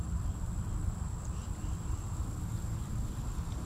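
Outdoor pond-side ambience: a steady, thin, high-pitched insect drone over a low rumble on the microphone.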